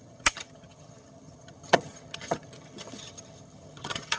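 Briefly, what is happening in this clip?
Sharp clicks and knocks from a van's plastic door trim and tweeter being handled.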